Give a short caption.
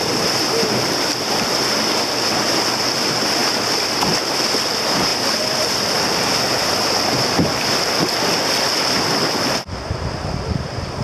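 Whitewater rapids rushing and splashing around a canoe's bow, a loud steady hiss of churning water.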